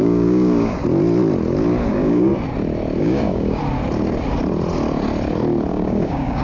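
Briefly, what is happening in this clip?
2024 Yamaha WR450F's single-cylinder four-stroke engine under way while the bike is ridden, its revs rising and falling again and again as the throttle is worked.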